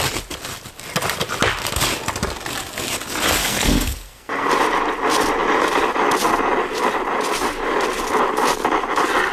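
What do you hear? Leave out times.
Axe chopping wood.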